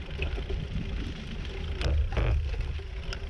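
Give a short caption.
Bicycle rolling down a rough dirt trail over roots: a steady rumble from the tyres with frequent knocks and rattles as the bike jolts over bumps.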